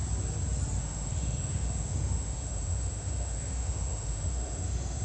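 Steady, loud low rumble of outdoor background noise with a thin, constant high whine over it.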